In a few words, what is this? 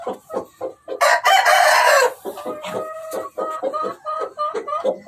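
rooster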